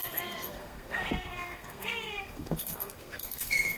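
Small dogs tussling over a plush toy, giving a few short high-pitched whines, with metal collar tags jingling and clicking as they pull.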